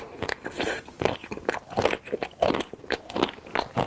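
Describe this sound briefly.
Close-miked biting and chewing of a frozen Okdongja milk caramel ice cream bar: a dense, irregular run of crunches and crackles as the hard frozen bar is bitten and chewed.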